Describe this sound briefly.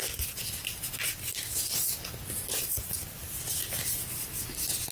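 A paper invoice rustling and crinkling as it is handled and unfolded.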